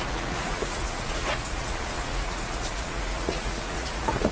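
Heavy rain pounding down on a shop roof: a steady hiss with a few faint knocks mixed in.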